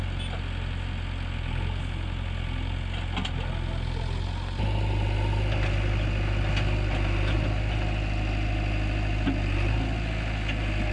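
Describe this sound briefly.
JCB 3DX backhoe loader's diesel engine running as the machine drives and works its arm.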